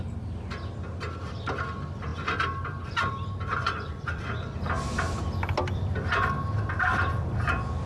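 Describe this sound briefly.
Clicks, taps and light rattling of hands working an O2 sensor wiring connector and a hand tool in a car's engine bay.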